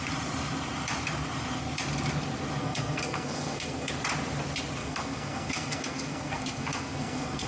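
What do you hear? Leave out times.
Miele PT 5136 tumble dryer running with its door open: a steady hum from the machine, with the turning drum and the clothes tumbling inside giving irregular clicks and knocks.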